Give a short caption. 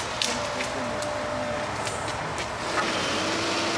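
A tracked excavator with a hydraulic breaker demolishing a concrete structure: a steady dense din of diesel engine and machinery, with scattered sharp knocks of breaking concrete.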